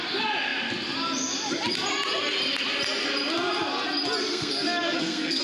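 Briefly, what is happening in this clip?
Basketball dribbled on a hardwood court in a large, echoing gym, with many voices of players and spectators talking over each other throughout.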